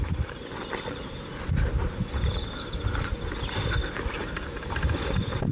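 Footsteps through dry grass and rice stubble, irregular, with a couple of heavier steps about two seconds in and near the end.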